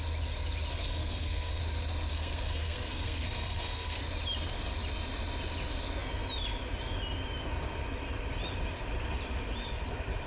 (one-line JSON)
{"title": "Moorlinse, Berlin-Buch, Deutschland - birds, trains and airplanes", "date": "2019-05-09 20:55:00", "description": "an amazing variety of birds at Moorlinse, a few Cranes (german: Kraniche) can be heard in the beginning. Starlings chatting and shitting above me... after a few minutes, a freight train is passing by, causing a heavy impact on the soundscape. Low frequency energy becomes physically perceptible\n(Sony PCM D50, DPA4060)", "latitude": "52.63", "longitude": "13.49", "altitude": "55", "timezone": "Europe/Berlin"}